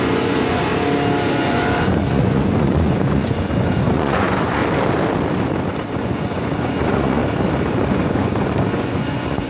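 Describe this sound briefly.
Motorboat under way at speed, its engine drone mixed with wind buffeting the microphone in slow surges.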